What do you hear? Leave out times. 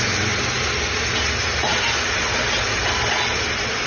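Chicken pieces and green chilies sizzling in a hot pan: a steady hiss over a low rumble.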